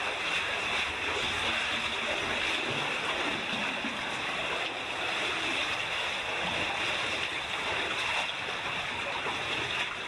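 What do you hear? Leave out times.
Falling water in a cave streamway.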